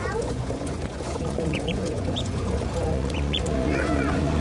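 A crowd of ducklings peeping: many short, high chirps here and there, over a low steady hum.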